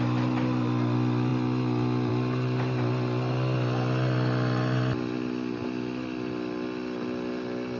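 Small engine of a walk-behind rotary tiller running steadily while its tines churn through a sandy soil mix. The engine note shifts abruptly about five seconds in.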